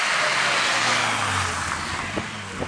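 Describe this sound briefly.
Opel Astra F hatchback race car passing at speed.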